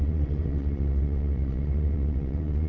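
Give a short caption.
Steady cabin noise of an Airbus A319 airliner in flight, heard from a window seat: the engines and the airflow make a loud, even low rumble, with a thin steady high whine over it.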